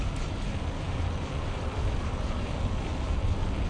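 Steady low rumble of outdoor street ambience, with no single sound standing out.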